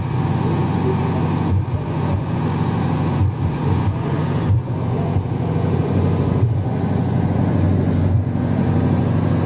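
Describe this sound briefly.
Open-frame generator set's engine running steadily at constant speed, a low, even drone.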